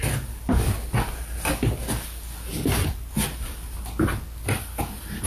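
Soft, irregular knocks and clunks of footsteps on a steep wooden stair as someone climbs down it, with handling noise close to the phone's microphone.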